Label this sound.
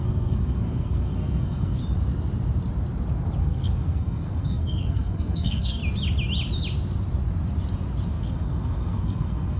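bird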